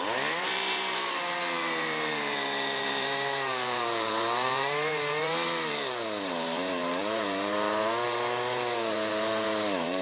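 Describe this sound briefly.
Chainsaw cutting a stump at ground level, its engine pitch rising and falling in the cut.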